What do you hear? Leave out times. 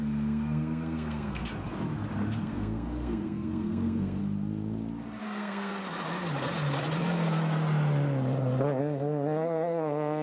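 Peugeot 208 rally car's engine revving hard, its pitch climbing and dropping again and again through gear changes on a rally stage, heard in several short cut-together roadside passes.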